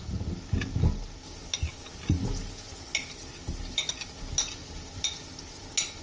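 Sliced tomatoes tipped into an aluminium pot of chicken frying in masala, with soft thuds as they drop in and a light sizzle. Sharp clicks repeat about every two-thirds of a second.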